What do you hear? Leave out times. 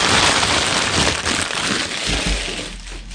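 A small plastic bag of diamond painting resin drills crinkling as it is handled close to the microphone.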